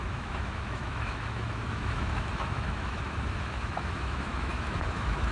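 Storm wind buffeting the microphone as a steady low rumble, over the wash of choppy water around a moored sailboat, with a couple of faint ticks late on.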